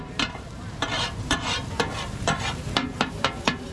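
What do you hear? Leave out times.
Katakat being cooked: steel spatulas clatter and chop rapidly and irregularly on a flat iron griddle over steady sizzling, with metal ringing briefly now and then.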